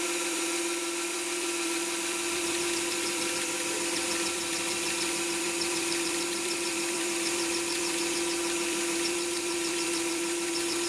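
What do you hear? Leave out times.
Chinese 7x14 mini lathe running in low gear at about 400 RPM, its drive giving a steady whine, while a 10 mm four-flute HSS end mill in the chuck takes a 10 thou cut in 316 stainless steel.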